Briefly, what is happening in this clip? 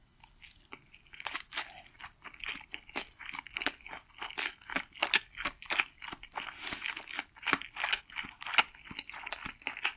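Close-miked chewing of crispy yangnyeom (sauce-coated) fried chicken: crunchy bites and wet, crackly mouth sounds in a dense run.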